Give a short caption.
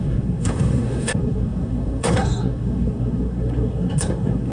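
A few separate clicks and knocks of a wooden candle lantern's metal latch and lid being handled.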